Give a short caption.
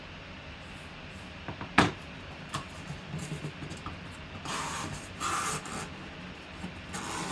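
Cardboard box being slit open with a knife and handled: scattered scrapes, taps and clicks of blade and cardboard.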